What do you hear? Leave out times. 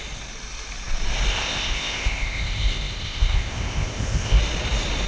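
Wind buffeting an action camera's microphone while a wakeboard skims and sprays across the water behind a cable tow.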